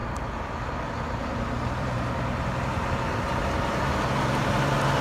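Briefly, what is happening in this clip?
Diesel engine of a tri-axle dump truck driving past on gravel.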